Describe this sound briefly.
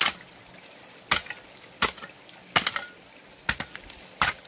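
Wood being struck over and over with sharp blows, like chopping.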